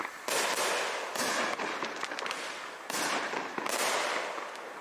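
WINDA Pizza Sampler, a 90-shot (6×15) 1.4G consumer fireworks cake, firing four sharp shots about a second apart. Each is followed by a trailing hiss with fine crackles as the stars burn.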